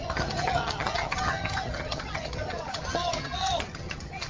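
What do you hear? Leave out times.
High-pitched young voices calling and shouting in short bursts, overlapping one another, with scattered sharp clicks and a steady low rumble beneath.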